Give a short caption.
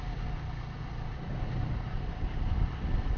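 Yamaha New Vixion motorcycle riding along at a steady speed: a steady low rumble of engine and road noise mixed with wind buffeting the action camera's microphone.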